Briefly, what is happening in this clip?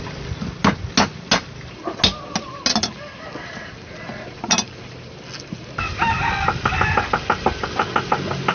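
Cleaver chopping on a wooden chopping block: a few heavy separate strikes.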